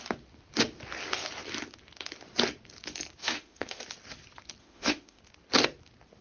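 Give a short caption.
Glossy slime squeezed and stretched by hand, giving a series of sharp pops and crackly squishes.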